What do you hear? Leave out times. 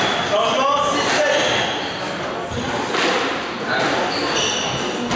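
Indistinct voices echoing in a squash hall, with a few separate thuds of a squash ball.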